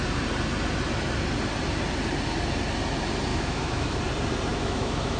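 Steady road and engine noise heard from inside a moving car.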